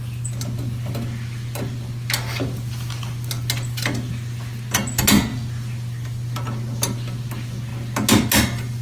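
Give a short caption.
Irregular clicks and knocks of a metal pet gate's bars as a cat paws, hangs on and rubs against them.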